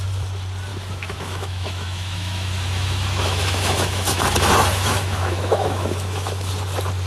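2022 Ford Maverick FX4's turbocharged 2.0-litre four-cylinder running at a steady low drone while the truck drives over off-road terrain, with a few knocks and rattles about four seconds in.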